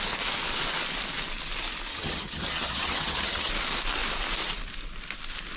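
Dry forest undergrowth rustling and crackling as someone moves through it, with scattered snaps; it quiets about five seconds in.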